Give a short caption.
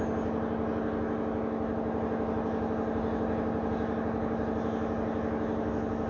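Steady machine hum made of several constant tones, running unchanged throughout.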